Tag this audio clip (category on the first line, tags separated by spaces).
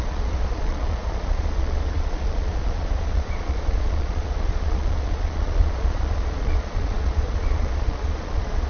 Soundscapes > Nature
nature phenological-recording meadow